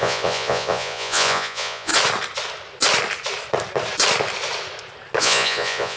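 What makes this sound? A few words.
gunshots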